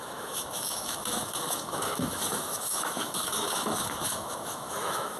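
Irregular soft clicks and rustles, handling noise from a handheld phone being moved about, with a few faint low knocks.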